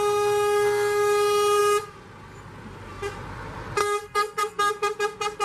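Scania lorry's horn: one steady blast of about two seconds, then engine and road noise, then a quick run of short toots, about four a second.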